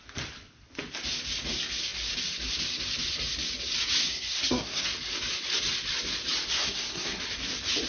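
Hand sanding of a cured forged-carbon and resin surface with a sanding pad: quick back-and-forth scratchy strokes in a steady run, starting about half a second in.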